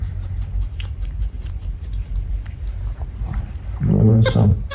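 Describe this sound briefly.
Pet monkeys grooming a man's face.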